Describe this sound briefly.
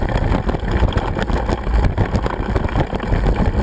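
Loud, steady wind rumble and rattle on the microphone of a camera mounted on a mountain bike riding over a rough hill trail.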